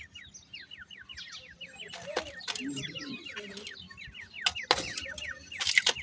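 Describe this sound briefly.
Francolin (dakhni teetar) chicks peeping in many short, falling, high-pitched chirps, with scattered sharp taps.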